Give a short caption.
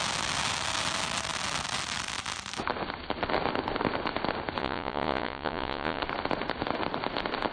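Ground fountain fireworks spraying sparks: a continuous hiss thick with fine crackles, in several joined clips.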